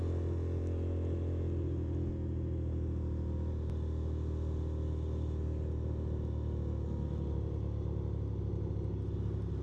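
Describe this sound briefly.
2006 Ducati Monster 620's air-cooled L-twin engine running under way at low speed, heard from the rider's seat.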